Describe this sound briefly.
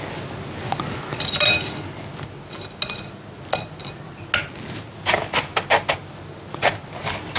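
Light clinks, taps and scrapes of hands and utensils against a glass mixing bowl and dishes as thin slices of meat are dipped in egg and pressed into breadcrumbs.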